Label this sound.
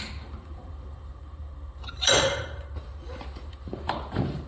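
metal tools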